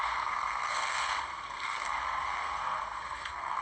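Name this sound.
race cars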